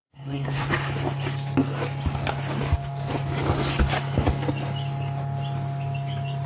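Plastic wrapping and packing crinkling and rustling, with scattered clicks, as the wrapped contents of a box are handled. Under it runs a steady low hum with faint high chirps. The sound cuts out briefly just after the start.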